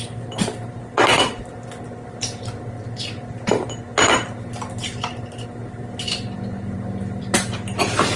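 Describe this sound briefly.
Eggs being cracked against the rim of a blender jar: a few sharp knocks.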